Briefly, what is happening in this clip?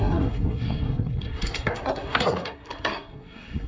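Ratchet chain binder being worked on a load chain: a rapid, repeated clicking of the pawl with metal rattle from the chain.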